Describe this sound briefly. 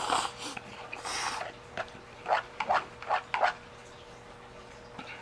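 A person slurping spaghetti peperoncino noodles.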